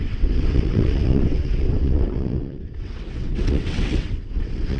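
Wind buffeting the camera microphone while skiing downhill, with the hiss of skis sliding over snow that swells about three and a half seconds in.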